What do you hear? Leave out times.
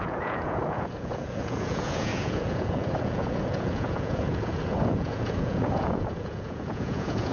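Wind buffeting the microphone during a ride on a motor scooter, rising and falling in gusts, with the scooter's engine and road noise as a steady rumble underneath.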